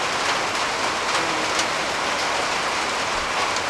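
Steady, even hiss of falling rain, with faint scattered ticks.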